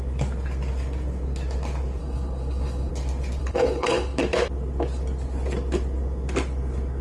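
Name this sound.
food processor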